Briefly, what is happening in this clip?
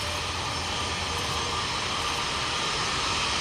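CN-235-220 military transport's two General Electric CT7 turboprop engines during landing and rollout, a steady engine drone that grows louder and brighter.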